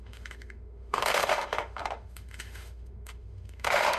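Small hard plastic toy figures clattering against a plastic toy truck as a hand handles them. There are two bursts of rattling, one about a second in and another near the end, with a few light clicks between.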